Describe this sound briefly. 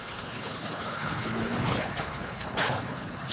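Ford Cargo diesel truck with an empty flatbed semi-trailer driving past: engine and tyre noise swells as it approaches and goes by, with several sharp knocks and rattles from the empty trailer as it passes.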